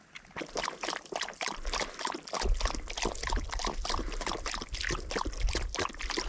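Dry prairie grass crackling and rustling as a Brittany puppy works nose-down close at the handler's feet, a dense irregular run of crackles several times a second. A low rumble joins in about two and a half seconds in.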